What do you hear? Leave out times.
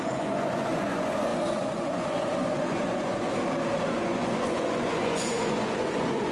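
Athens Metro train pulling into an underground station and braking to a stop.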